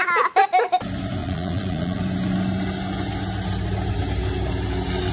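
Motorboat engine running with a steady low drone.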